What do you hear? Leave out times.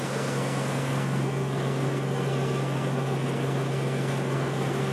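Helicopter engine and rotor heard inside the cabin, a loud steady drone with a constant low tone, as the helicopter lifts off and climbs.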